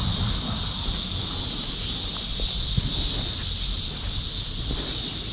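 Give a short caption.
A chorus of cicadas singing steadily at a high pitch, with footsteps thudding faintly underneath.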